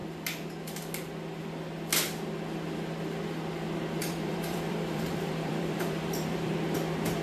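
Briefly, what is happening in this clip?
Hammer and pry bar knocking and prying wood strapping off the base of a cinderblock wall, in several short clusters of sharp strikes with lighter taps between. Under it runs the steady hum of an air scrubber.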